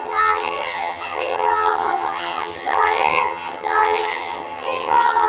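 A group of teenage girls chanting and shouting together, with laughter mixed in, in a dance rehearsal; the same short chanted phrase comes round again near the end.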